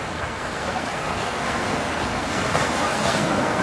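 Steady rushing wash of river water and wind, swelling a little about three seconds in.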